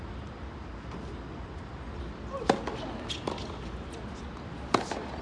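Tennis balls struck with rackets during a rally: a sharp pop about two and a half seconds in, fainter hits or bounces shortly after, and a second sharp pop about two seconds later.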